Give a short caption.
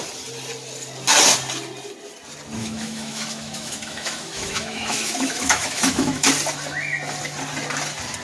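Gravel crunching and scraping as it is worked by hand.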